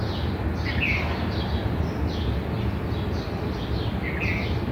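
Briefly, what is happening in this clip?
Birds chirping over a steady low background noise: many quick chirps.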